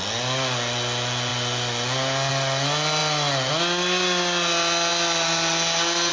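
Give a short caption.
Chainsaw cutting into the base of a cedar trunk being felled.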